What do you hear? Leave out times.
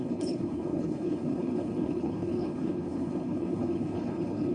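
Steady roar of the forge.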